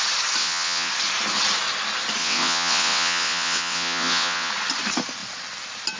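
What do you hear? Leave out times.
Chopped bottle gourd and potato tipped into hot oil and spice paste in a kadai, sizzling steadily, with a surge of sizzle as the pieces land.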